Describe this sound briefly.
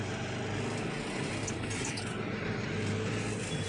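Vehicle horns in traffic.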